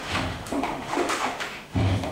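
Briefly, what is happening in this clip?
Dog sniffing along a tiled floor: a run of irregular, short snuffling sniffs.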